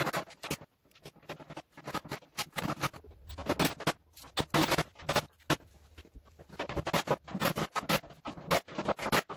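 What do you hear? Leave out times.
Galvanized steel panels and their bolts being handled and fitted by hand: irregular small metallic clicks, taps and scrapes that come in bursts with short pauses.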